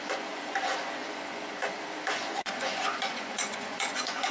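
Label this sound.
spoon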